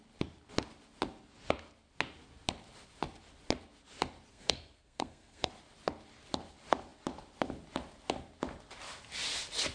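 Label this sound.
footsteps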